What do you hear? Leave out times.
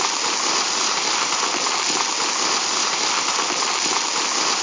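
Steady, even hiss of fine sand pouring and trickling, unbroken throughout.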